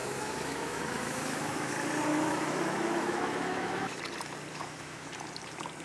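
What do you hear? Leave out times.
Fresh milk poured in a steady stream from a carton into a hot wok of sautéed onion, flour and diced tomato, over a continuous hiss of cooking.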